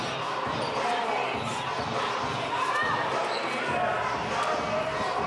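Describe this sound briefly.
A basketball bouncing on a hardwood court, with indistinct voices echoing through a large arena hall.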